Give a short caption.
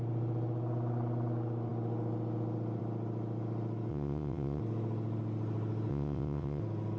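Dodge Challenger SRT Hellcat's supercharged 6.2-litre Hemi V8 starting up.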